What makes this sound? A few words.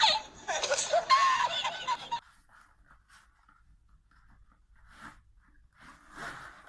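laughter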